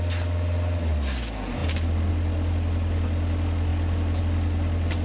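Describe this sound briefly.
Compact tracked skid-steer loader's engine running steadily close by.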